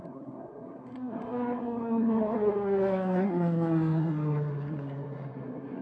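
Embraer A-29 Super Tucano's PT6A turboprop engine and propeller passing by on a low pass. The sound swells to a peak about two to three seconds in, then fades, while its drone and a thin turbine whine fall steadily in pitch as the aircraft goes past.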